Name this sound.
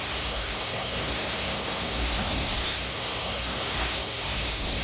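hiss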